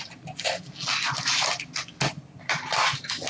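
Panini Select hockey card pack's foil wrapper crinkling and tearing as it is opened, in short, irregular crackly rustles.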